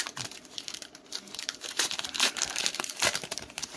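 Foil wrapper of a Pokémon trading-card booster pack crinkling and crackling as it is torn open by hand.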